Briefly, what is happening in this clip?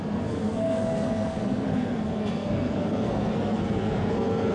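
Hanshin Railway electric train approaching along the station track, its running noise growing steadily louder as it nears.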